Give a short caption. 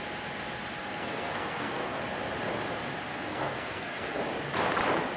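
MEBOR small-log sawing line running: a steady mechanical rumble and hiss from the conveyors and saws, with scattered knocks.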